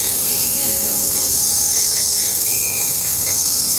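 Small steam locomotive venting steam in a steady, high hiss.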